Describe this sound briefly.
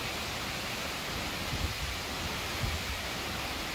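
Acquafraggia waterfall: water plunging down a rock face and splashing onto the rocks below, a steady rush.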